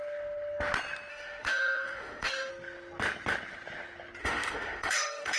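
A string of gunshots at a cowboy action shooting stage, each followed by the ring of a struck steel target. There are about nine shots, spaced about a second apart at first and coming quicker near the end.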